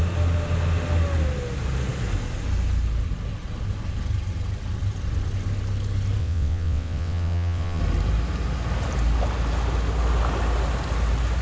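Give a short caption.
Steady low rumble of an engine running.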